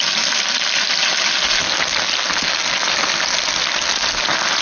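Custard-dipped, panko-crumbed fish pieces frying in hot oil: a steady sizzle, thick with fine crackling pops.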